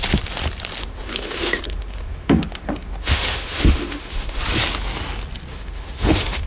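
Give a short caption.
Rummaging through cardboard boxes.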